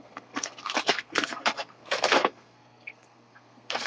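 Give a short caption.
A puffed corn snack being eaten and its plastic bag handled.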